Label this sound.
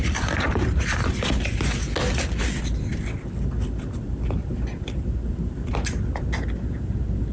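scissors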